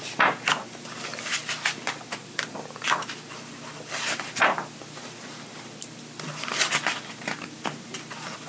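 Pages of a comic-strip collection book being turned by hand: a series of faint paper rustles and swishes, with a sharper one about half a second in.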